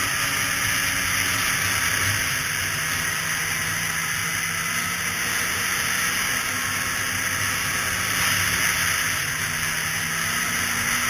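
Polaris two-stroke snowmobile engine running at a steady trail cruise under a strong, even hiss of wind and track noise.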